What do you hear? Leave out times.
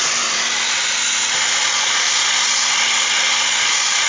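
Water from a garden-hose spray wand hitting a side-by-side's radiator core, rinsing the coil cleaner and mud out of the fins: a steady hiss of spray.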